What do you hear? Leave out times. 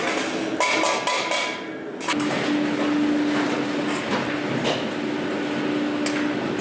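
Commercial kitchen work: metal pots, dishes and utensils knocking and clinking.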